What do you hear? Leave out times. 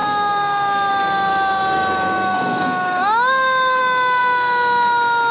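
Fire truck siren wailing: the pitch jumps up quickly.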